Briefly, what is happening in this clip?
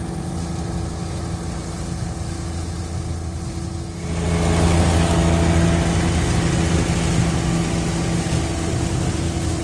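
John Deere 1025R compact tractor's three-cylinder diesel engine running steadily while it drives a PTO-powered lawn sweeper through leaves.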